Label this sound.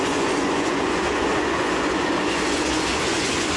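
freight train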